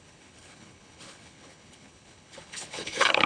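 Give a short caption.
Kitten pawing at a round cardboard ball-track toy: irregular scrapes, rubs and knocks of paws and the ball in the track.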